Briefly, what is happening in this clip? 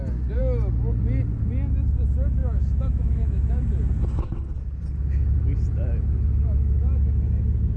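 Pickup truck engine running, with people talking over it.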